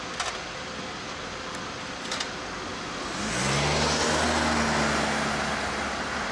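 An EF210 electric locomotive and an E231 series electric train approaching on parallel tracks. About three seconds in, a rush of running noise rises together with a low, steady electric hum whose pitch first slides up a little. It is loudest soon after, then eases off.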